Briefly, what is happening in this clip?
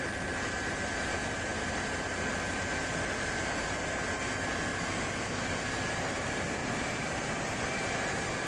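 Fire engine pumps running hard with the rush of several high-pressure hose jets.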